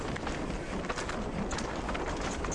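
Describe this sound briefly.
Wind buffeting the microphone over a mountain bike descending a rocky trail, its tyres crunching over loose stones and the bike rattling and knocking continually over the bumps.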